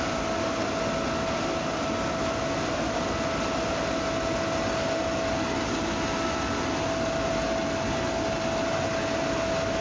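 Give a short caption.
Steady foundry machinery noise: a continuous loud drone with a constant mid-pitched whine running through it.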